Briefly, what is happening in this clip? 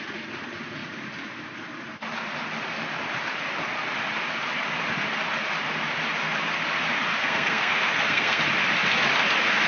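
4 mm scale model of a green Southern Region electric multiple unit running past on the layout track.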